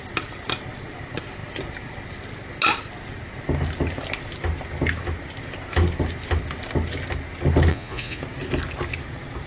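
Tamarind water poured into a pan of vegetable soup, then a silicone spatula stirring through the chunky broth, with soft knocks and scrapes against the pan. A single sharp click about two and a half seconds in.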